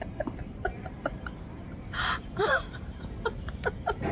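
A woman laughing breathlessly in short wheezy bursts, with a sharp gasp for breath about two seconds in.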